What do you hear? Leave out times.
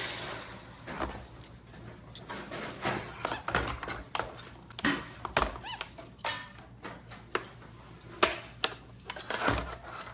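Irregular plastic clicks, taps and knocks as a capuchin monkey handles and picks at a hard black plastic case.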